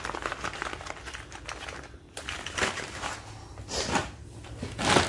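Plastic product packaging crinkling and rustling as packaged items are handled and set down, with scattered light taps and clicks and a couple of louder rustles near the end.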